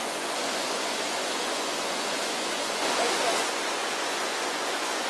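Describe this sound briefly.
Water rushing through the sluices of a canal lock gate and churning in the lock chamber: a steady rushing noise.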